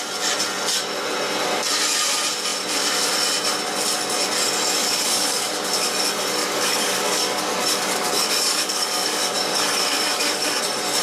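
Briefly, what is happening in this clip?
Bandsaw running and cutting curves in a thick softwood board.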